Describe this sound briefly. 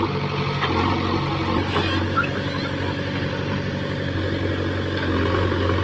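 JCB 3DX backhoe loader's diesel engine running as the machine works.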